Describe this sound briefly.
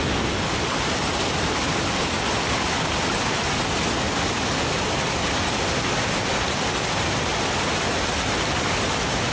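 Rushing water of a creek cascading down a rocky gorge.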